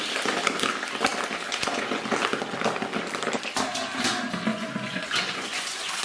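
Chicken feet deep-frying in a wok of hot oil: continuous sizzling, thick with small crackles and pops.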